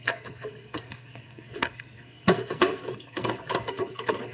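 A few scattered clicks, then a denser run of clicking and rattling from about two and a half seconds in: a plastic container of Hikari micro algae wafers being handled and shaken out over the tank.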